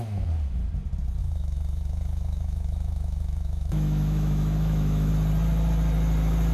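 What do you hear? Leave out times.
1977 Ford Escort RS2000's Harris-built four-cylinder engine on twin sidecar carburettors, heard in the engine bay as it fires up and runs at a fast idle with sharp rises and falls of revs.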